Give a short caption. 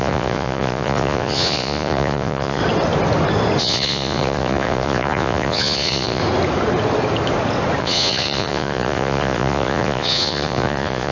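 Shallow forest creek flowing with a steady rush of water.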